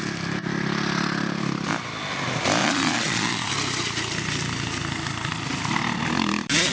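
Suzuki RM-Z 450 four-stroke motocross bike engine revving under throttle, its pitch sliding down and back up about two and a half seconds in. The engine sound breaks off abruptly and changes twice.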